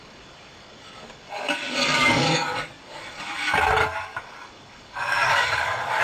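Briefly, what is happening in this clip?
Stainless steel carving tray being handled and shifted: metal rubbing and scraping in several noisy stretches.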